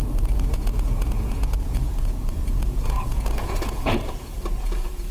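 Steady low road and engine rumble of a moving car, as picked up by a dashcam inside it, with a short sharp sound about four seconds in as another car swerves across the road ahead.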